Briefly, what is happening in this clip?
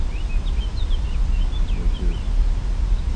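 Small birds chirping in short, quick rising and falling high notes, in two spells.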